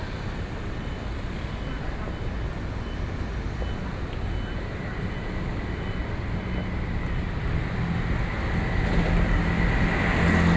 聚盛里, Zhongshan District - small streets
walking in the small streets, Environmental sounds, Traffic Sound, Binaural recordings, Zoom H4n+ Soundman OKM II